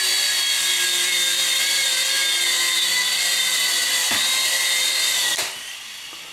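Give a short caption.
Small electric motors of a toy twin-rotor RC helicopter whining as its rotors spin.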